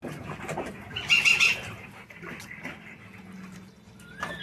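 Birds calling, with a loud burst of high calls about a second in and a rising call near the end, over a faint steady hum.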